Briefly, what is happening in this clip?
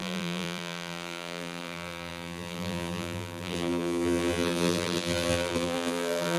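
Citroën Saxo race car's engine revving hard in a slalom run. It climbs in pitch again and again, broken by sudden drops as the driver shifts or lifts between the cone chicanes, and is loudest as the car passes close.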